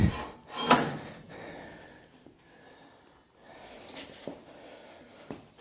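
Metal clunks of a Kity 1619 table saw's steel crosscut carriage being handled and fitted back onto its rail. There is a short low rumble and a knock in the first second, then a few faint clicks.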